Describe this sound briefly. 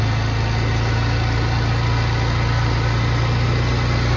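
Quad (ATV) engine running at a steady pitch as the machine is ridden along a dirt trail, a continuous drone with no revving.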